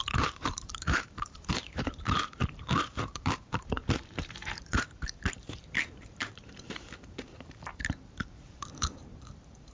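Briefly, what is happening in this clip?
Close-miked chewing of kohakutou, Japanese crystallized jelly candy, its dry sugar crust crunching between the teeth in quick, irregular bites.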